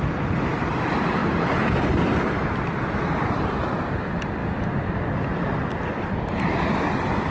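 Small waves washing at the shoreline, with wind buffeting the microphone; a steady wash that swells briefly about one and a half seconds in.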